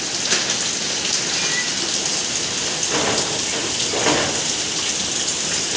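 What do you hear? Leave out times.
Steady rain from a tropical depression falling on garden foliage, with many scattered louder drips and splashes close by.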